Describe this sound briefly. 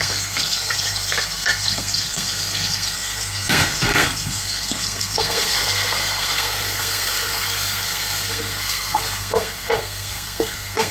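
Chopped seasonings, sweet pepper, garlic, scallion, hot pepper and carrot, hit hot oil in an aluminium pot and sizzle. The sizzle starts suddenly and slowly dies down as they are stirred. A metal spoon clinks and scrapes against the pot throughout.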